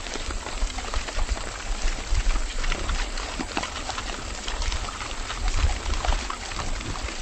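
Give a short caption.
Wild hogs milling and feeding in a corral trap, picked up by a security camera's microphone.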